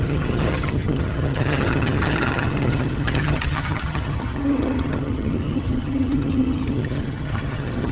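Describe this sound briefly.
Wind buffeting an action camera's microphone during a fast mountain-bike descent, a continuous rumbling rush that swells and eases, with the YT Capra Uncaged 9's tyres crunching over a loose gravel trail.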